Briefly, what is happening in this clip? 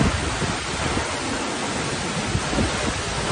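Steady roar of a tall waterfall crashing down a cliff face, an even rushing hiss.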